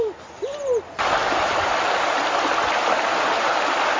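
Two short hooting calls in the first second, then, starting suddenly about a second in, a steady loud rush of water.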